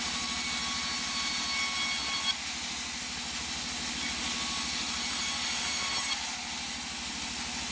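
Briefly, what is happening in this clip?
Band saw running steadily while resawing old teak boards, with a constant machine hum.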